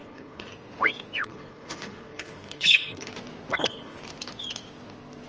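A baby chick peeping three times, each peep a thin call sweeping sharply upward, with short chirps and quick clicks from a budgerigar between them.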